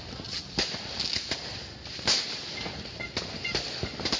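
Fireworks and firecrackers going off in sharp, irregular bangs, about two a second, the loudest about halfway through, over a continuous background din.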